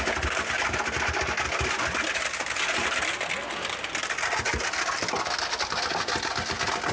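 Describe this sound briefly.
Concrete pump running, pushing concrete through its flexible hose into the trench: a steady, loud mechanical noise full of fine rapid rattling.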